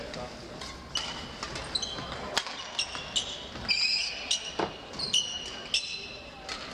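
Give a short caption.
Badminton play on a gym's hardwood floor: sharp racket strokes on the shuttlecock and frequent short squeaks of sneakers.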